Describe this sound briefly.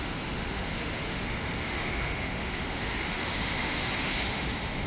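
Wind buffeting the microphone over a steady wash of water at the shoreline.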